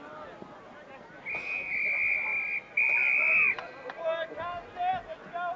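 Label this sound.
whistle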